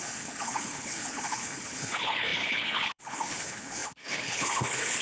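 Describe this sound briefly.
Forest background.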